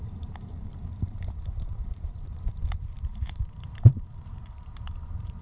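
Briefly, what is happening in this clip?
Underwater sound picked up by a camera in a waterproof housing: a steady muffled low rumble of water, with a few sharp clicks and knocks.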